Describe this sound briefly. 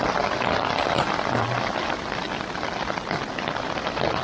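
Light rain pattering on the nylon tent fly: scattered, irregular drop ticks over a soft hiss.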